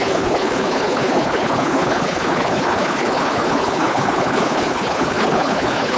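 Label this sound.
helicopter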